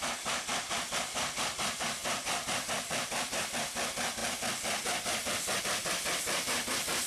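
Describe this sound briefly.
Southern Railway S15 class No. 847, a two-cylinder 4-6-0 steam locomotive, chuffing at speed: a fast, even beat of exhaust blasts that grows steadily louder as it approaches.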